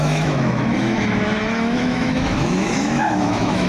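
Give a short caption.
Drift cars sliding sideways through a corner, engines revving up and down with the throttle as the rear tyres spin and skid. More than one engine is heard at once, their pitches rising and falling over each other.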